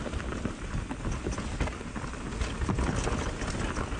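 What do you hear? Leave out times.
Mountain bike descending a dirt singletrack: tyres running over dirt, leaves and roots, with the frame, chain and parts rattling and clattering over the bumps and wind rushing over the camera's microphone.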